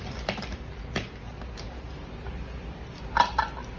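A few light clicks and taps of toy kitchen pieces being handled, scattered irregularly, the sharpest at the very start and about a second in.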